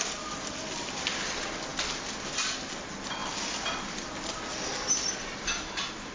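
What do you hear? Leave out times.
Chef's knife finely slicing lovage stems on a plastic cutting board: a run of quick, uneven taps of the blade on the board.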